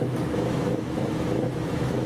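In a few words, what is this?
motorcycle exhaust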